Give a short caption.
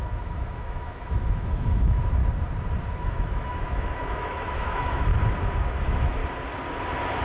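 Jet airliner's engines at take-off power.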